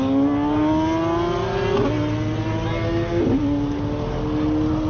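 Sport bike engine accelerating through the gears: its pitch climbs steadily, then drops sharply at an upshift about two seconds in and again about three and a half seconds in.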